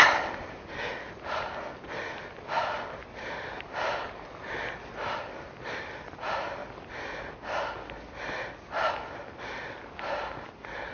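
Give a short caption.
A sprinter breathing hard while recovering between 100 m interval sprints.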